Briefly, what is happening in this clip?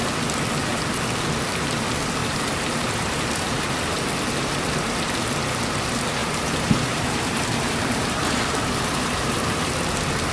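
Heavy rain falling steadily: a dense, even hiss of many drops.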